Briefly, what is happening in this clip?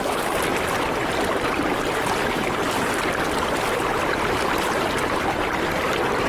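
Rocky mountain stream rushing and splashing over stones and small cascades, a steady rush of water.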